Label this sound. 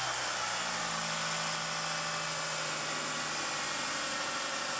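car engine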